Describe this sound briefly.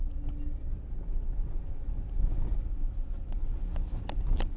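Car driving slowly over a rough gravel road, heard from inside the cabin: a continuous low rumble with frequent sharp clicks and rattles.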